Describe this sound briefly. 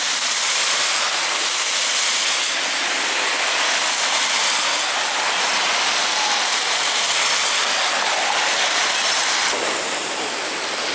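Steady hiss of rain and car tyres on wet, flooded pavement as vehicles drive by.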